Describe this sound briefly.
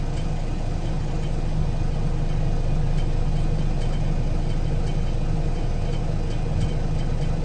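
Scania L94UB city bus's five-cylinder diesel engine idling steadily, heard from inside the passenger cabin.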